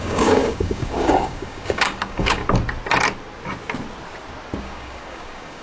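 Old wooden plank door of a log cabin being handled: two scraping rubs near the start, then a quick run of sharp metallic clicks and rattles from its iron latch and hinges between about one and a half and three seconds in.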